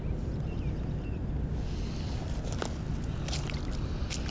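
A smallmouth bass being released back into a river: a few short splashes and slaps at the water's edge in the second half. Under them runs a steady low background rumble.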